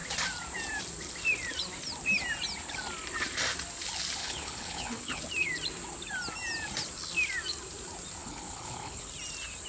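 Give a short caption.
Bush ambience: a steady high insect drone, with many short falling bird whistles repeated throughout.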